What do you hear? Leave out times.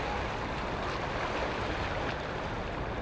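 Steady rushing outdoor noise of wind and water, with wind buffeting the microphone.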